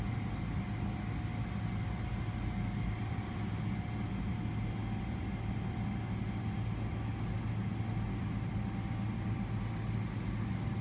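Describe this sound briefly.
Steady cabin drone inside a Boeing 777-300ER taxiing.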